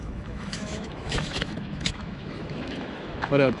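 Steady outdoor background noise with a few short scuffs as the handheld camera moves over a gravel path. A man says one word near the end.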